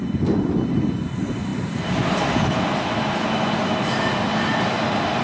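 WAP-7 electric locomotive: a low rumble as it rolls slowly along the track. About two seconds in, this gives way to a steady machine hum with a few held whining tones from the locomotive's running equipment.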